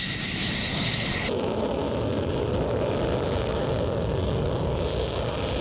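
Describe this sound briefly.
F-16 fighter jet engine.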